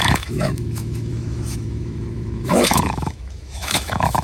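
A bobcat pinned with a catch pole, growling low and steadily, with three sharp hissing bursts: a cornered cat's defensive sounds.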